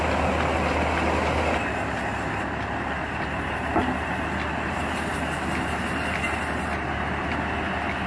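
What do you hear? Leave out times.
Belarus tractor diesel engine running steadily, driving a belt-driven band saw that is cutting wood.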